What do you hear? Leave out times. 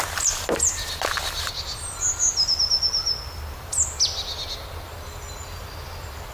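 Woodland birds chirping, with several quick falling calls and a short trill, over a faint low rumble.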